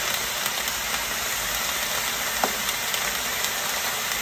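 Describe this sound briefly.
Diced vegetables sizzling steadily as they fry in a large pan.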